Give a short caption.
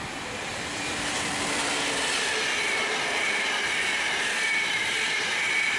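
Container freight train hauled by a Class 88 locomotive passing close through the station at speed.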